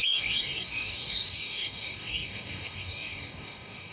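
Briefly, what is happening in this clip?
Common nightingale singing.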